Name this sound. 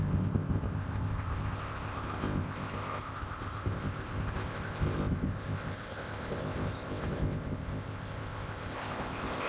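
tractor engine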